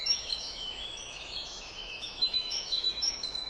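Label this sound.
bird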